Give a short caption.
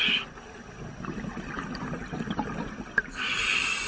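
Scuba diver breathing through a regulator underwater.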